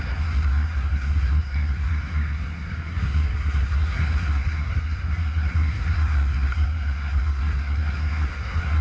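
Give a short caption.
Motorcycle engine running at road speed with wind rushing over the onboard camera, a steady low rumble.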